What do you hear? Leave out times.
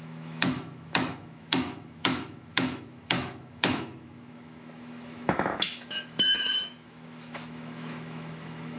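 Hammer blows on the steel steering parts of a Jeep Wrangler JK: a few single strikes.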